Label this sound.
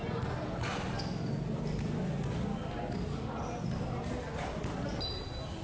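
basketball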